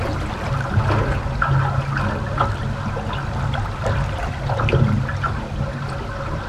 Utena, Lithuania, study of small bridge
after the flood. little metallic bridge over small river. 4 channels recording capturing happy waters and vibrations of the bridge itself
19 September 2017, 12:25